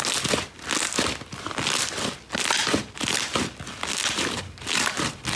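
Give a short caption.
Hands kneading and stretching a large glossy slime, the slime crackling and popping with trapped air as it is squeezed and pulled.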